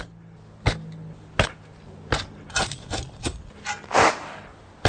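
Shovel digging into turf and soil: a run of sharp chopping strikes as the steel blade is driven into the ground, roughly one to two a second. Just after 4 s a shovelful of dirt is thrown onto a tarp, a short rushing patter.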